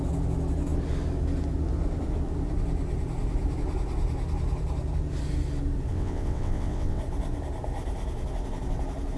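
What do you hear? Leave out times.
Faber-Castell Albrecht Dürer coloured pencil scratching across coloring-book paper in repeated shading strokes, the sound swelling and fading with each pass.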